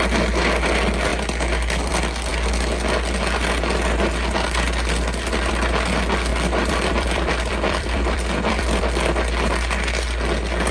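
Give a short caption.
Gas torch flame hissing steadily while it heats a Mauser rifle bolt handle before bending.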